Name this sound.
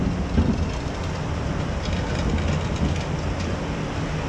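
log flume ride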